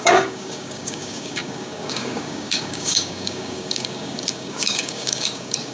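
Scattered small clicks and taps of a die-cast Majorette Renault Clio toy car being handled in the fingers while the tight rubber bands holding it in its packaging are worked off.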